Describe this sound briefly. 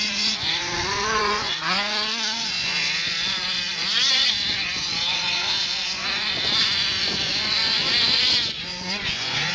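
Small two-stroke petrol engine of a 1/5-scale HPI Baja RC buggy revving up and down as it drives over sand, its pitch rising and falling constantly.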